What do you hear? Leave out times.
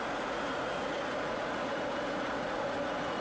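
Steady jet engine and airflow noise inside an F-16 fighter's cockpit in cruising flight, with faint high whines drifting slowly in pitch.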